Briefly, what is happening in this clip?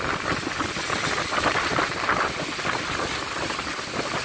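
Rough sea breaking against a stone sea wall and rocks, with waves crashing and washing back in repeated surges. Wind buffets the microphone throughout.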